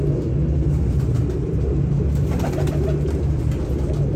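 Pigeons cooing, a steady low warbling coo.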